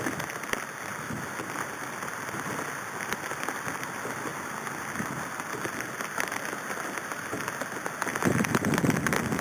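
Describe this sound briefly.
Wind buffeting a small camera microphone on a sailing catamaran, with water splashing and slapping around the hulls as a steady, crackly noise.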